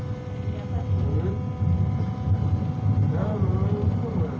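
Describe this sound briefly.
Interior sound of a Hanover TW 6000 tram pulling away and running along the track.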